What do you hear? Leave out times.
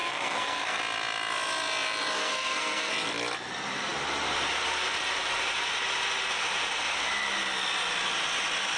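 Table saw fitted with a dado blade running steadily as it cuts a groove in wood, its pitch wavering slightly.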